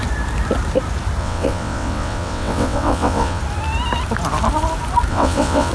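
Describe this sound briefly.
Backyard hens clucking softly as they forage.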